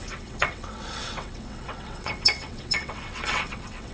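Kitchen knife cutting through breaded fried food on a stainless-steel counter: short rough cutting strokes with a few sharp taps of the blade against the steel.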